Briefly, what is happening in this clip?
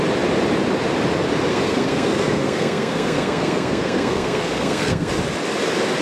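Heavy storm surf from a tropical storm, crashing and churning against rocks, with strong wind buffeting the microphone.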